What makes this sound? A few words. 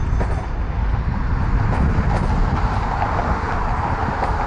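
bicycle horn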